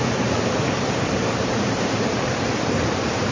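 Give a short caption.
Waterfall cascading over rocks: a steady, loud rush of falling water.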